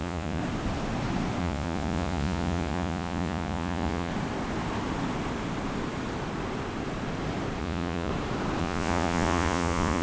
Sound effects > Natural elements and explosions
CapeCoast Ghana Waves2 NK
The immense, powerful sound of strong, crashing waves on Ghana's Cape Coast, where the Gulf Of Guinea - the northernmost part of the tropical Atlantic Ocean - meets the land. This is a similar recording to another file I have uploaded, this one being from a quieter location along the coast. Can be used to perhaps reflect a storm at sea, or the sound of the deep ocean. Recorded on a Tascam DR-05X. 16-bit PCM.
Waves, Current, Atlantic, Sea, Storm, Nature, Strong, Ghana, Water, Field-recording, West-Africa, Gulf, Beach, Natural, Wind, Ocean, Africa, Power